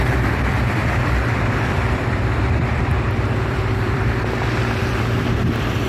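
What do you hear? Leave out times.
Road traffic on a slushy, snow-covered street: tyres hissing through slush over a steady low engine hum.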